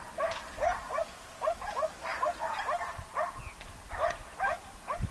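A dog barking over and over in short, quick barks, about two to three a second. Low thumps join near the end.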